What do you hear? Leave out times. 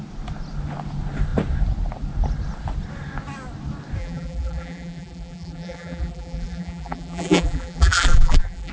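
Footsteps on a dirt and rock trail: faint, scattered scuffs and ticks over a low rumble.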